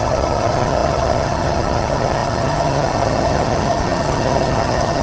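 Steady wind noise over a helmet-mounted camera, with a Honda CB500X's parallel-twin engine running under it at a steady cruise.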